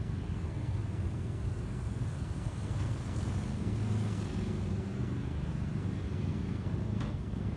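Steady road-traffic rumble that swells around the middle, with a single sharp click near the end.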